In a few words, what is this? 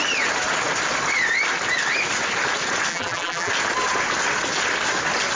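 crowd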